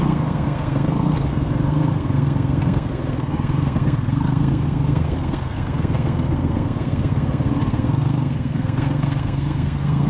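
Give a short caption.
2019 Beta 300RR Race Edition's two-stroke single-cylinder engine running under varying throttle while riding a dirt trail.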